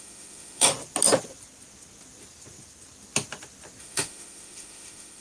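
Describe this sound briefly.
Small brass hammer tapping a new steel pin into a brass part to friction-fit a replacement hook pin.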